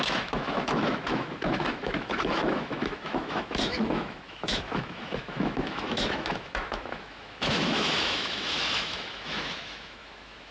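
A rapid, irregular run of knocks and thuds, several a second. Near the end it gives way to a sudden hissing rush that fades over about two seconds.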